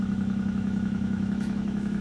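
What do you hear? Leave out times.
Heavy truck's diesel engine running at a steady drone while cruising, heard from inside the cab, with occasional light clicks and rattles.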